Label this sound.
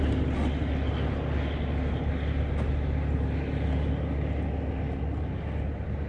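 engine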